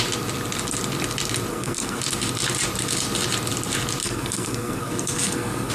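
Small clear plastic bag crinkling and rustling in the fingers as a gripper fitting is taken out, with faint, irregular light crackles and clicks.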